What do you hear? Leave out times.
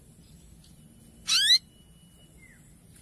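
Olive-backed sunbird (kolibri ninja) singing.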